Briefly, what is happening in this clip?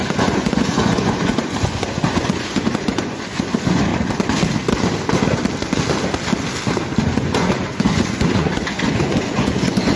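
Fireworks set off by a large fire, going off without pause: a dense, unbroken barrage of bangs and crackles.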